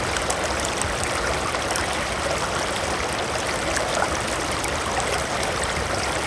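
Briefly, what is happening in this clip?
Water flowing steadily, an even rushing sound with no rise and fall.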